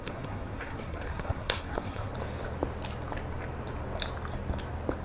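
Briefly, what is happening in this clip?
Close-miked chewing of a mouthful of paratha and egg-stuffed capsicum: many soft, wet clicks and smacks of the mouth working through the food. A steady low hum runs underneath.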